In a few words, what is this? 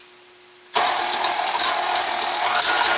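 stand mixer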